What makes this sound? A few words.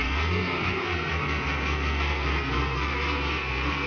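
truck engine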